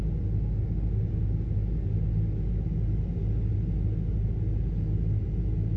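Steady low drone of a combine harvester's engine and threshing machinery running at working speed, with an even hum of a few low pitches.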